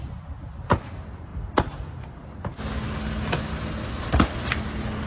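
Sharp thuds of feet landing and pushing off during parkour moves, about a second apart. About halfway the background turns to a steadier hiss with a low hum, and two more thuds come close together near the end.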